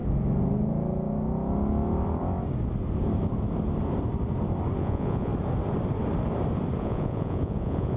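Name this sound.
car engine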